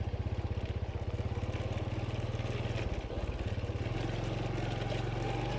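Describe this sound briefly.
Honda motor scooter's small single-cylinder engine running steadily at low speed, with scattered clicks and knocks from riding over a rough dirt track.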